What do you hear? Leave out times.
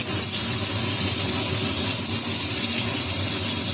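Hot oil sizzling in an iron kadai on a gas stove, a steady loud hiss, with chopped onions frying in it and a metal spatula scraping the pan.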